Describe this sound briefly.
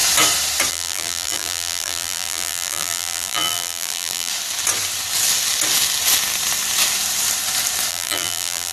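Diced onions and tomatoes sizzling in a stainless steel skillet on a butane camp stove, stirred with a metal utensil that scrapes and clinks against the pan.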